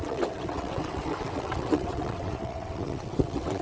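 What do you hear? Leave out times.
A vehicle's engine running as it drives along a road, a steady rumble with occasional knocks and wind on the microphone.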